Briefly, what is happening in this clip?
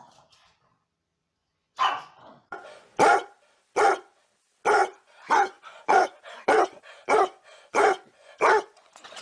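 Dogs barking.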